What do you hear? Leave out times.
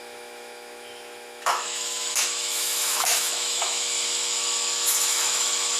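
TIG welding arc on a steel tractor wheel, tacking a new steel patch in place.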